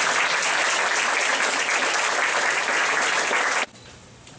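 Audience applause, a dense steady clapping that cuts off suddenly about four seconds in. Quiet room sound follows.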